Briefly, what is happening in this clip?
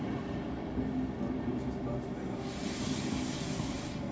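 Locomotive-hauled passenger train heard from inside an N-Wagen coach as it pulls out.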